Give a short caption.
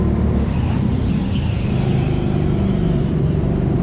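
Racing kart running at speed on an indoor track, its motor held steady with small rises and falls in pitch. Brief high tyre squeals come a few times.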